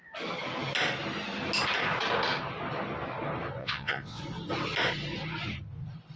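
Carrom striker and coins clacking on a wooden carrom board: sharp clicks as the striker hits the coins and the board's wooden frame, one about a second in, a quick cluster around two seconds, and a few more near four and five seconds, over a steady low hiss.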